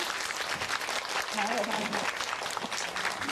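Audience applause, the dense steady patter of many hands clapping, with a short laugh from a voice about two seconds in.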